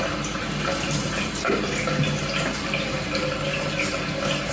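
Tap water running steadily into a sink, faint, with the light scraping strokes of a Gillette Mach 3 Turbo three-blade razor drawn through shaving gel and several days' stubble.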